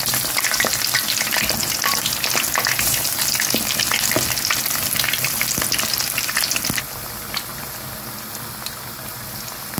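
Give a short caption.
Batter-coated chicken and potato fritters deep-frying in hot oil: a steady crackling sizzle with scattered sharp pops.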